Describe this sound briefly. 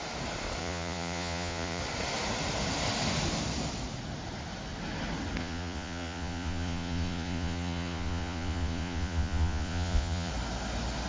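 Cars driving through deep floodwater one after another: engines running under the rush and splash of water pushed up by the wheels.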